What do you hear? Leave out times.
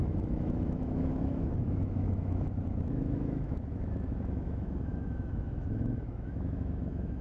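KTM 950 Adventure's V-twin engine pulling the bike along a dirt track, its pitch rising as the throttle opens and dropping back several times, with a steady wind rush on the microphone.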